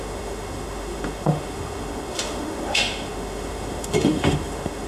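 A few sharp clinks and knocks of cookware, then a short clatter about four seconds in as a glass lid is set onto a large nonstick wok of simmering curry, over a steady low hiss.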